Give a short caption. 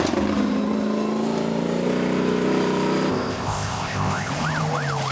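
Rally vehicle engines on a gravel stage, revving up and down as they pass at speed.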